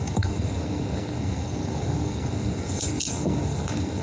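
A few computer mouse clicks over faint room hum: one about half a second in and a quick cluster near the end.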